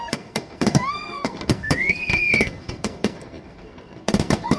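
Fireworks display: a rapid, irregular series of sharp bangs and crackles from bursting shells, with several high drawn-out tones, some rising in pitch, sounding over them.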